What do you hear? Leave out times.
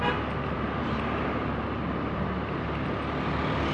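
Motor scooter riding along a street: steady engine, wind and road noise.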